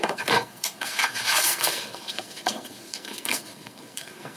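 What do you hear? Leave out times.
Cardstock being folded along score lines and creased flat by hand: irregular rustling and scraping of card, sliding and pressed against the table.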